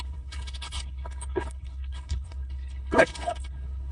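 Light metal clicks and taps of steel head studs being handled and threaded into an engine block, over a steady low hum. About three seconds in, a short cry-like vocal sound is the loudest thing.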